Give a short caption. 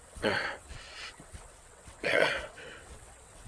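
A man's heavy, wheezing gasps and breaths, about eight of them.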